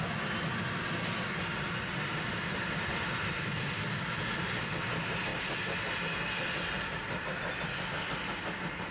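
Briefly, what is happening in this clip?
A steam-hauled passenger train pulls away over station tracks, with a steady rumble of the locomotive and the rolling carriages.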